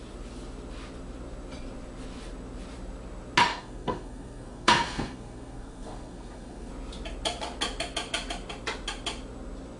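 Two sharp metallic clangs of cookware, about a second and a half apart, then a quick run of about fifteen light metal clinks, several a second, like a utensil against a dish.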